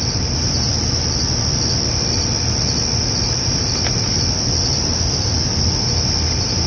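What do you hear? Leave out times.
Steady night chorus of insects, one unbroken high-pitched trill.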